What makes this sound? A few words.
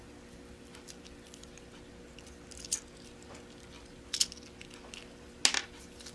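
lure components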